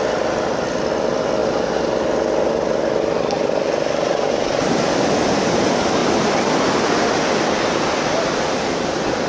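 Steady wash of sea surf breaking on a sandy beach, with a murmur of voices from the crowd on the sand.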